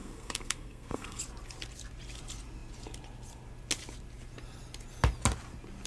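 Clear plastic top-loader card holders clicking and tapping against each other as trading cards are handled and stacked: a few scattered clicks, the loudest pair about five seconds in, over a low steady electrical hum.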